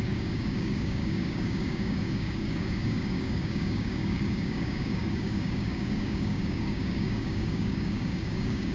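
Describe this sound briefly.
Steady low rumble of an airliner's cabin while taxiing after landing: jet engines at low taxi power, with a faint steady hum underneath.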